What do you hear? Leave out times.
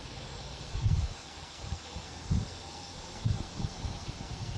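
Steady low outdoor rumble under a faint high hiss.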